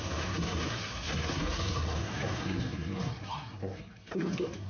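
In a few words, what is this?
water tap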